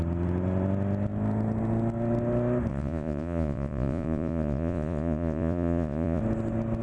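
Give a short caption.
Honda CB600F Hornet's inline-four engine heard from the rider's seat.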